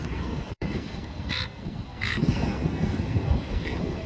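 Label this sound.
gull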